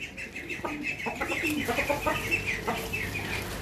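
Chickens clucking, with a rapid stream of short high chirps from small birds over them.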